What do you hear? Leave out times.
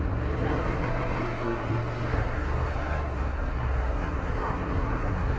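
BMW F 850 GS parallel-twin motorcycle engine under way.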